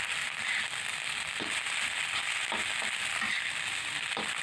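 Fried rice sizzling in a hot pan as it is stir-fried, with a metal spoon scraping and knocking against the pan several times.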